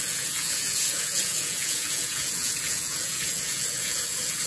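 Kitchen tap running steadily onto red potatoes in a stainless steel sink, the water splashing over them as they are rinsed.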